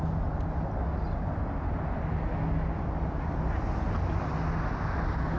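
Steady rush of road traffic, with a low steady hum underneath.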